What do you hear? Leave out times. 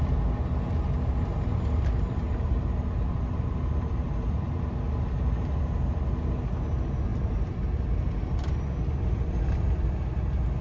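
Diesel engine of a loaded semi truck running steadily, heard from inside the cab as a low drone with road noise, plus a few faint clicks.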